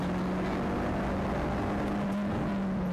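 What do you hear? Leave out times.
Nissan Sunny GTi-R rally car's turbocharged four-cylinder engine heard from inside the cabin at full stage pace, running at high revs with road noise underneath. The engine note dips and climbs back several times.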